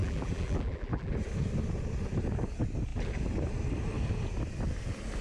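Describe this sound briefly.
Wind buffeting the microphone and the rumble and rattle of a mountain bike riding fast down a bike-park trail, loud and steady throughout.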